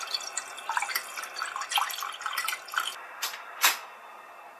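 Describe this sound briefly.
Small wire whisk stirring miso into dashi broth in an enamel milk pan.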